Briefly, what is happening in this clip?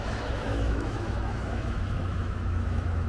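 Road traffic.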